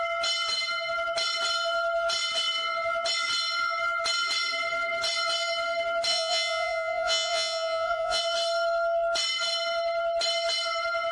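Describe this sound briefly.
Temple bell rung over and over at an even pace during the aarti, its ring holding one steady pitch.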